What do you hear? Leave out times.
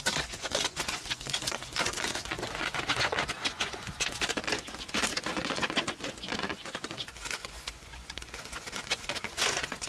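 Bamboo poles and slats being handled and fitted into a bamboo frame: an irregular run of light clicks, knocks and rustles.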